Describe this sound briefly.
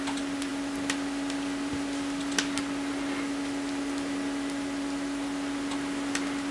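Metal knitting needle tips clicking softly and irregularly as stitches are knitted, a few scattered ticks over a steady low hum.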